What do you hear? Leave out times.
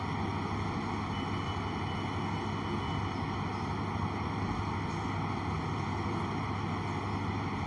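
Steady machine hum with an airy, fan-like noise and a low electrical drone, unchanging throughout, with no clear stirring or bubbling sounds.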